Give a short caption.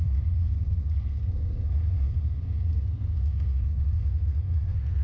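Wind buffeting the microphone of a camera riding along on a moving road bike: a steady low rumble.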